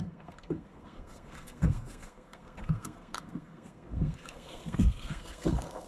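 Small waves lapping and slapping against the hull of a small boat, giving irregular low knocks every half second or so over a soft wash of water.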